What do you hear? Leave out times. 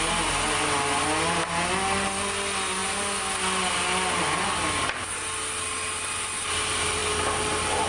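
Large vertical band saw running and cutting through thick timber. Its pitch rises and falls in slow arcs several times over a steady underlying tone.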